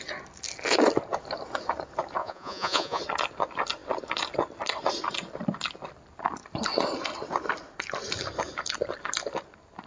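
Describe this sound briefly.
A person eating curry and rice by hand close to the microphone: chewing and biting with wet mouth clicks and smacks.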